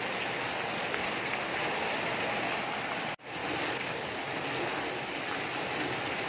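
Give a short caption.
Rain falling steadily, an even hiss of water.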